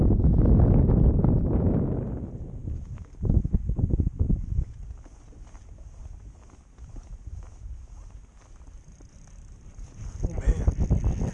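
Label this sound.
wind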